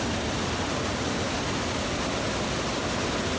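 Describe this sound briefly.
Waterfall: falling water making a steady, even rush that does not change.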